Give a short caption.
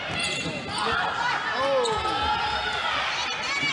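Basketball game sounds in a large echoing gym: players' and onlookers' voices calling out, with a basketball bouncing on the hardwood court.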